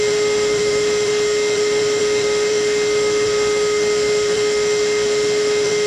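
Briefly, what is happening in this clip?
A motor-driven machine running steadily.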